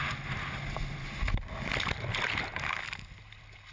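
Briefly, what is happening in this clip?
Steady rush of wind and water past a wakeboard being towed across choppy water.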